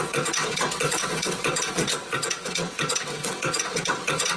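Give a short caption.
Hand-pumped hydraulic shop press working slowly under load, with quick irregular mechanical clicking and clacking as its ram forces the old silent block (rubber bushing) out of a lower control arm.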